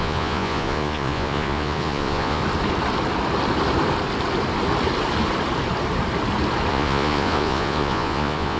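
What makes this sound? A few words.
river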